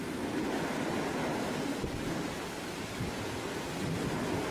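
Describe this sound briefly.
Mount Yasur erupting: a continuous rumbling roar from the ash column jetting out of the crater vent, with a crackle of short spikes.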